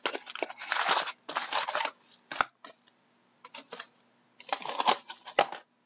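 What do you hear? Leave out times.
Upper Deck Artifacts hockey card box and foil pack wrappers being torn open by hand.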